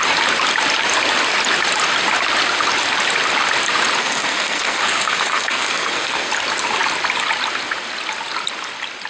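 Shallow stream water trickling, with many small plinks and drips, fading out near the end.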